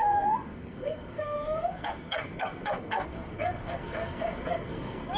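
Indian ringneck parakeet calling and mimicking: a drawn-out whining note near the start, then a quick run of five sharp chirps, then a string of short squeaky notes.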